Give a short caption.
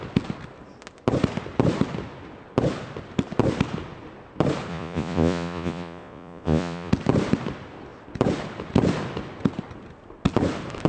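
Aerial fireworks going off.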